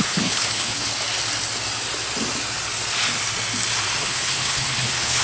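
Water from a garden hose nozzle running into a child's plastic water table, under a steady low hum that grows a little stronger about four seconds in. A couple of short low sounds come in the first half-second.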